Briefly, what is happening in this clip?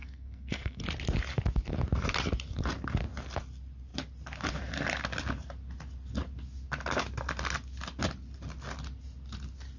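Packaging of a COVID rapid antigen test kit being handled: foil and paper wrappers crinkling and rustling in irregular bursts, with some tearing.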